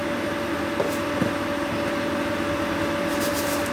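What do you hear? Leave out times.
Steady electric fan-motor hum in a kitchen.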